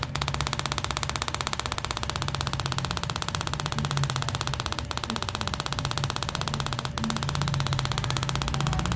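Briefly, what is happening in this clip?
KTM 1190 Adventure stick ignition coil on a test bench firing its spark plug over and over: a steady, rapid train of sharp spark snaps with a low hum underneath.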